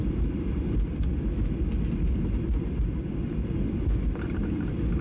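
Steady low rumble inside an airliner's cabin as it taxis after landing, with its jet engines at idle.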